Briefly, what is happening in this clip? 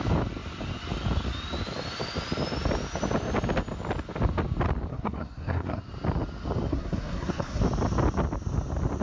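Rolls-Royce Trent 700 turbofan on an Airbus A330 spooling up during an engine start.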